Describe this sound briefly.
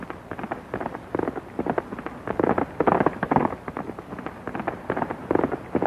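Rapid hoofbeats of a galloping horse, coming in bunches that swell and fade in loudness.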